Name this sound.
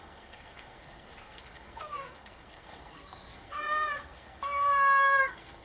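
lemur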